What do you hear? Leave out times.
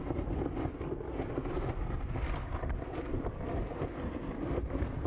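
Loud, gusty wind buffeting the microphone on a sailboat, mixed with water rushing along the hull. It is a continuous rumble without breaks.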